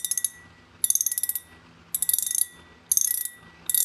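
Drag of a Shimano Stradic 14000 XG spinning reel clicking in five short runs of rapid clicks, about one run a second, as the spool is pulled against the drag.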